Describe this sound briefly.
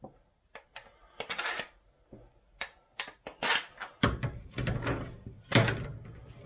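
Plastic boat bow rollers being slid onto an M10 threaded bar, making a string of short, irregular clicks and clacks as they knock against the threads and each other.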